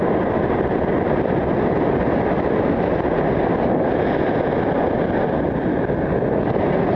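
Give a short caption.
Steady rush of wind over a helmet camera's microphone from riding a road bike at about 20 mph.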